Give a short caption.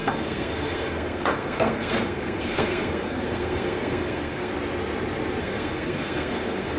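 Steel bar clamps clinking and clanking as they are slid and tightened on a steel bar and blade.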